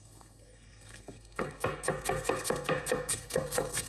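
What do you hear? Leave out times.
Large kitchen knife shredding a head of green cabbage on a wooden cutting board.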